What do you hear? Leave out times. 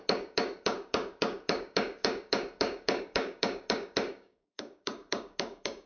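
A heavy steel punch is struck again and again with a hammer, driving the old wooden handle stub out of the eye of a ball peen hammer head. There is one blow, a quick run of five.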